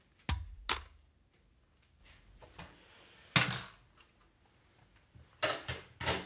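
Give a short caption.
Leitz 5008 metal hole punch punching holes in A4 paper: a series of sharp clunks as the lever is pressed down, with a rustle of paper just before one of them.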